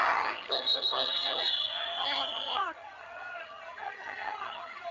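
A referee's whistle blows one steady, high blast for about two seconds, just after a tackle: the signal that the play is dead. Spectators are shouting around it.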